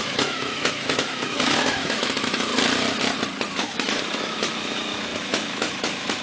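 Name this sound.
motorcycle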